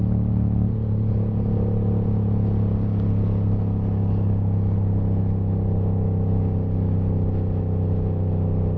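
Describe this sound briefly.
Yamaha R7's 689 cc parallel-twin engine and exhaust running at a steady highway cruise, the engine note holding nearly constant with small rises and dips in pitch.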